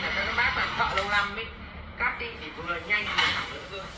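Indistinct talking, with no other sound standing out clearly.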